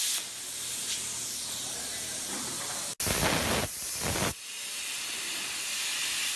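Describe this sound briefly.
Plasma cutter torch hissing loudly as its arc cuts through steel plate.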